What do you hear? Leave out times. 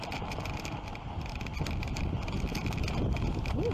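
Wooden dog sled running over snow behind a husky team: a steady scraping hiss from the runners with quick rattles and knocks from the sled frame.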